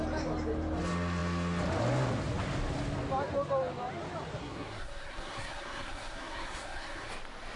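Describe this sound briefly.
A motorboat engine running steadily.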